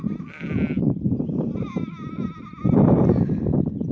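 Sheep bleating: two long, wavering bleats, one in the first half-second and another about two seconds in, over a loud, low rumbling noise.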